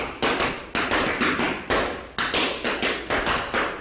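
Tap shoes striking a wooden floor in an even run of sharp taps, about four a second: a tap dancer working through essence steps, single, double and triple, with the rhythm varied.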